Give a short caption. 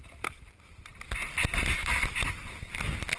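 Snowboard sliding and turning on packed snow.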